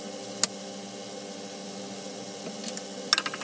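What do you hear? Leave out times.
Home kitchen cooking sounds over a steady hum.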